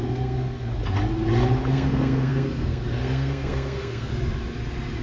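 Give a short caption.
Off-road 4x4 SUV's engine revving up and down in repeated short blips.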